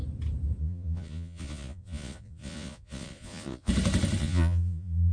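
Fabric and plastic layers shuffled and clicked into place under a sewing machine, over a steady low motor hum. About three and a half seconds in, the machine starts stitching, running steadily through the layered fabric and plastic.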